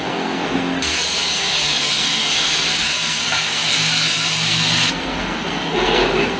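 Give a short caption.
Clicks and rubbing of a plastic car headlamp unit being handled and pushed into its mounts.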